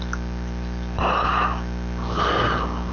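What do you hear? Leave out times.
Several short breaths into a close microphone, some starting with a sharp click, plus a couple of lone clicks of computer keys or a mouse, over a steady low electrical hum.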